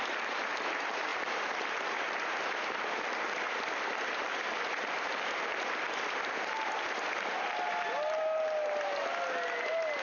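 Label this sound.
applause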